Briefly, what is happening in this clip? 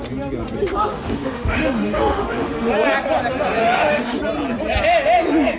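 Several voices talking over one another: casual chatter, with no single clear speaker.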